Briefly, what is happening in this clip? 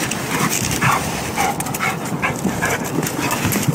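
Wet vizsla rubbing herself along wooden house siding to dry off: fur scuffing against the boards and claws clicking and scraping irregularly on concrete.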